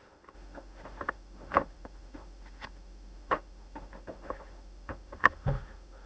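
Hands handling the water heater's brass fittings and valves: irregular light clicks and taps with a few sharper knocks. A faint steady low hum runs underneath from about half a second in.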